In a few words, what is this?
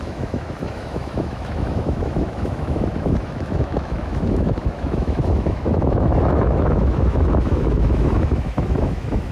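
wind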